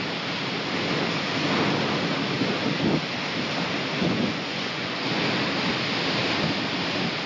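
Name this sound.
storm wind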